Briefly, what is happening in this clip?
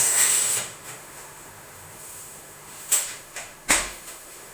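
Metal tongs clattering and scraping on a metal oven tray as onions are turned.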